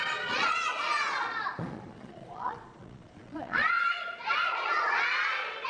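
A group of young children singing together in unison. There are two phrases with a quieter pause of about two seconds between them.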